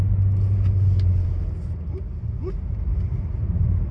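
In-cabin drone of a 2020 Kia Soul EX's 2.0-litre four-cylinder engine and tyres while cruising at about 40 mph. The low hum weakens and gets quieter about two seconds in.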